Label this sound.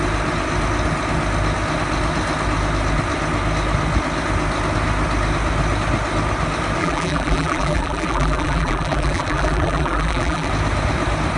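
tractor engine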